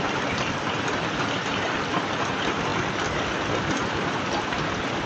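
Rain falling steadily: a soft, even hiss with scattered drops tapping.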